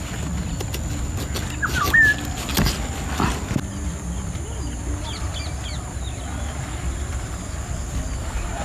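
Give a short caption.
Birds chirping.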